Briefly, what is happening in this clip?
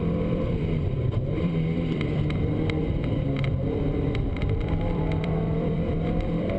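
Toyota MR2 Spyder's four-cylinder engine under load on track, heard from inside the cabin, its note rising and falling as the car accelerates and changes speed.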